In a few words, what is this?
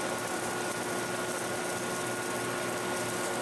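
welding machine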